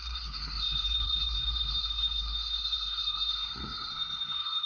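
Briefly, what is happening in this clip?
Geiger counter held against pitchblende uranium ore, counting so fast that its clicks merge into a continuous hissing buzz: a very high count rate, over 500,000 counts per minute.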